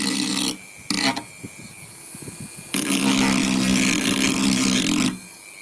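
Corded rotary tool running with a steady high whine while a bone guitar saddle is ground down against its bit: three loud grinding bursts, a short one at the start, a brief one just after a second, and a longer one of about two seconds from three seconds in.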